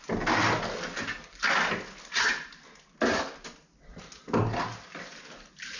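Steel plastering trowel scraping and sweeping wet finish plaster across a wall in about five short strokes, with the blade also scraped over the hawk to load it.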